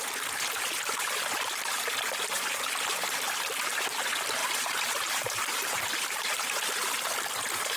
streamlet/stream
stream, streamlet